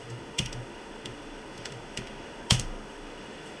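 A few separate computer keyboard key presses over faint room hum, with one sharper keystroke a little under three seconds in, as a command is entered in a terminal.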